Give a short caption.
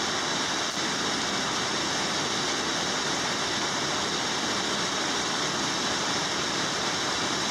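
Small waterfall cascading over rocks into a pool: a loud, steady rush of falling water.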